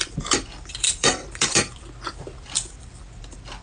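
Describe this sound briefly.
A person eating.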